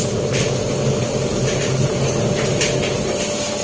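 Crabs in water at a rolling boil in a stainless steel pot on a gas stove: a steady rushing noise with a low hum and a few faint ticks.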